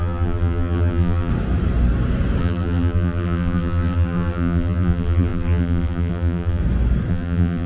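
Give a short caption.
Outdoor traffic noise from a road alongside, under a steady low rumble of wind on the microphone.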